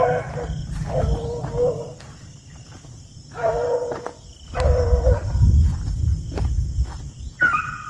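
Several beagles baying in drawn-out bouts of about a second each, sometimes two voices at once: a pack giving tongue as it runs a rabbit's scent.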